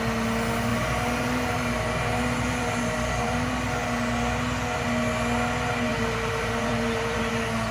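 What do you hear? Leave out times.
The International 4300's MaxxForce DT inline-six diesel engine runs steadily, powering the Altec digger derrick's hydraulics as the boom is retracted and lowered. Its steady drone shifts slightly in pitch a few times as the hydraulic load changes.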